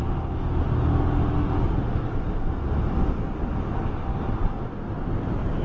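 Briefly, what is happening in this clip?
Wind rushing over the microphone of a motorcycle on the move, mixed with the steady running of the rider's Royal Enfield Himalayan single-cylinder engine.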